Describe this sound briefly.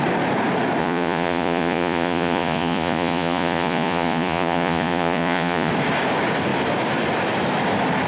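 Passenger train's coaches rolling past close by: a steady rumble and rattle of wheels on rails.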